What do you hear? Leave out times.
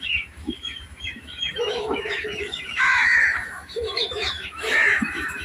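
Crows cawing again and again, with smaller birds chirping among them.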